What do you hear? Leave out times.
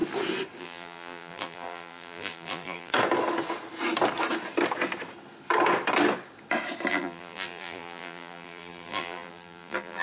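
Plastic Littlest Pet Shop figurines being handled and tapped against a plastic toy dollhouse floor.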